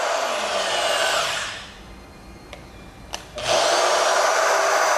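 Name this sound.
press-fitting tool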